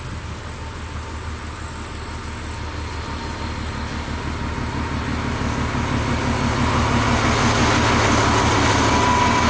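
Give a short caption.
Freight train passing a level crossing.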